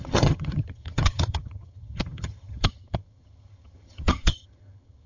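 Handling noise: a string of sharp clicks and knocks of objects being picked up and set down, ending in a sharp double knock a little over three and a half seconds in.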